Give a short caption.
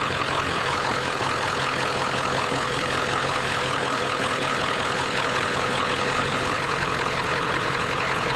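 Ford 7.3 PowerStroke turbodiesel V8 in a 1997 F-350 idling steadily.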